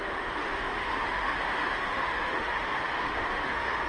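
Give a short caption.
Shallow river water rushing over rocks in riffles, a steady rush with no break.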